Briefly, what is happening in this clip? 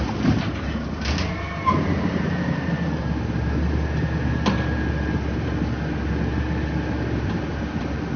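Peterbilt 320 front-loader garbage truck with an Amrep body running at raised revs, with a high hydraulic whine, as its forks hold and tip a dumpster overhead.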